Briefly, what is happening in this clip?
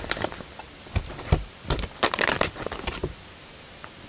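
Plastic snack bags crinkling and rustling as they are handled and opened, in two spells of crackly rustling.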